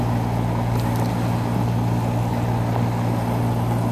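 Steady low mechanical hum of kitchen equipment around a gas range, with a faint hiss over it and no change throughout.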